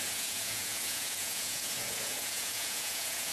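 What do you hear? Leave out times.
Sliced pork sizzling steadily in hot oil in a wok while a spatula stirs it, with a few faint scrapes and taps. It is frying down with oyster sauce, soy sauce and sugar until the pan goes dry and sticky.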